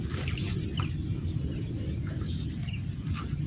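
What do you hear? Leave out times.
A few short bird chirps over a steady low outdoor rumble.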